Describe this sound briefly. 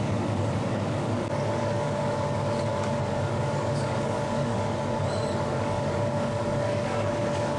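A steady mechanical hum from a running machine.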